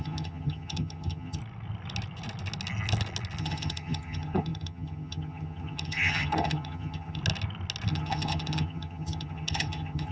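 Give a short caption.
Fat bike riding over a snowy trail: a steady low rumble of the wide tyres rolling on snow.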